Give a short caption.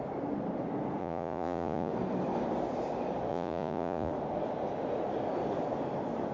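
TTC Line 2 subway train (a Bombardier T1) pulling into the station.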